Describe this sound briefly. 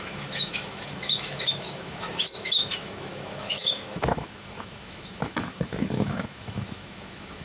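Small aviary finches chirping.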